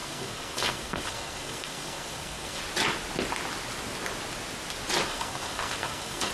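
Gel glue slime mixed with clay being kneaded and pressed by hand, giving scattered small sticky clicks and pops, the loudest about two and a half and about four and a half seconds in, over a faint steady hiss.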